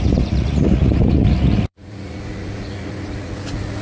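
Wind buffeting the microphone for about two seconds. After a sudden break comes a steady electrical hum from a substation's transformers, pitched at twice the 50 Hz mains frequency with a row of overtones above it.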